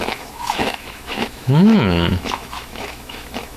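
Two people crunching and chewing Doritos Flamin' Hot Cool Ranch tortilla chips, with crisp crunches throughout. About one and a half seconds in, one of them gives a short hummed 'mmm' that rises and then falls in pitch.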